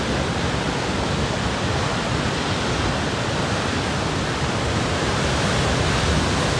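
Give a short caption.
Heavy ocean surf.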